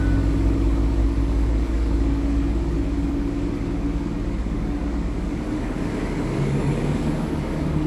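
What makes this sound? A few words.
diesel train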